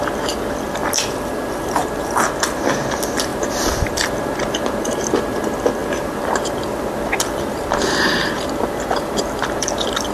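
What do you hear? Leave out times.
Close-miked chewing of sticky sauce-glazed chicken and chewy rice cakes off skewers: soft, wet mouth clicks and smacks, scattered and irregular, over a faint steady hum.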